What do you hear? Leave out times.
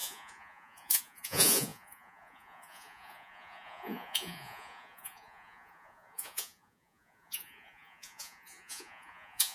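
Crab-leg shells being cracked and snapped apart by hand.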